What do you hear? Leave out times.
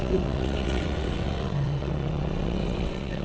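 Honda CG 125's single-cylinder four-stroke engine running under way, heard from the rider's seat with wind noise on the microphone.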